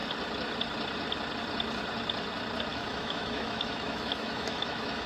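RC model fire engine running, with its water pump going: a steady hum and hiss with a faint, regular tick about twice a second.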